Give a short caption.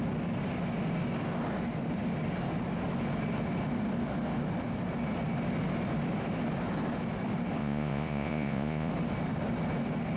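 Steady running noise inside a Nozomi Shinkansen bullet train cruising at speed: an even low rumble and rush of air and wheels on track, with a faint steady high whine over it.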